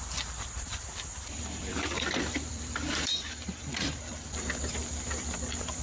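Gear bags being set down and handled on a plastic folding table: three sharp knocks or clicks, about a second apart, over faint outdoor background.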